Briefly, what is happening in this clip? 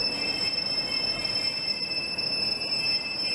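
Matterhorn Gotthard Bahn electric shuttle train rolling slowly into a platform with a steady running rumble.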